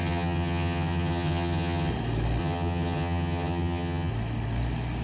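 Tractor's diesel engine running steadily under load as it pulls a rotary tiller through a wet paddy field.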